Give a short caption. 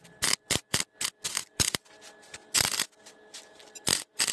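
MIG welder laying weld onto the edge of a steel tine in many short tacks, each a quick burst of arc crackle.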